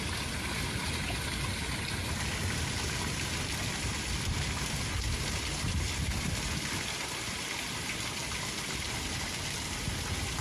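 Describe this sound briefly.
Small waterfall steadily splashing onto rock and a shallow pool, with a few low thumps.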